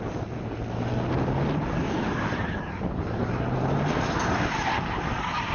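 Mazda RX-7's rotary engine revving as the car drifts, its pitch climbing twice, then the tyres squealing in a long high tone near the end.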